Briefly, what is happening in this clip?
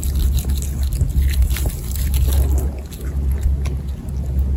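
A cat chewing and biting into fresh raw fish.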